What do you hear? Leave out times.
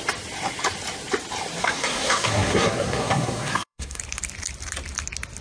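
A giant panda chewing and tearing bamboo shoots, with irregular crunching and snapping.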